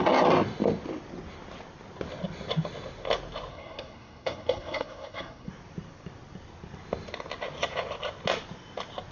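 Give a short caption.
Small metal brake-caliper parts handled on a wooden tabletop: scattered clicks and clinks.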